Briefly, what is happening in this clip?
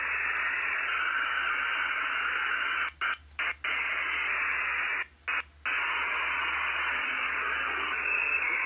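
Radio receiver static while scanning frequencies for numbers stations: a steady hiss with no voice or tones coming through.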